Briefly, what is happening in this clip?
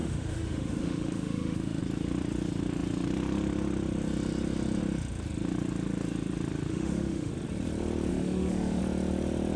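Off-road motorcycle engine running under way on a dirt trail, heard from the rider's helmet camera.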